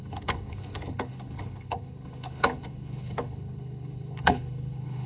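Screwdriver turning a wire lug screw tight on a breaker panel's main breaker: a series of light clicks, roughly one every three-quarters of a second, over a steady low hum.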